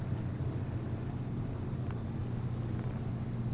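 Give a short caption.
Jet ski engine running steadily underway, a constant low drone with water rushing past the hull and wind on the microphone.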